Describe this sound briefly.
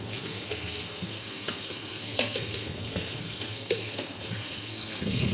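A spoon stirring and scraping a dry puffed-rice bhel mixture in a steel bowl, with scattered sharp clinks of the spoon against the metal.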